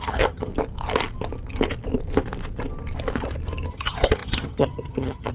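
Close-miked ASMR eating: a piece of raw fish being bitten and chewed, with a run of irregular crisp crunches, very crunchy ("kriuk-kriuk").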